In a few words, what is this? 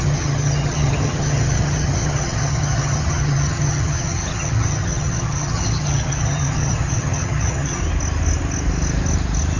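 insect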